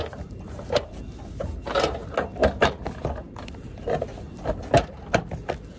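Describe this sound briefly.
TIR customs cable being pulled by gloved hands through the metal eyelets of a truck trailer's curtain-side tarpaulin.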